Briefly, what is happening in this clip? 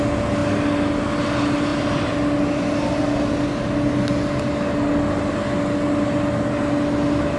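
Small electric motor of a rotating display turntable running with a steady hum and constant noise.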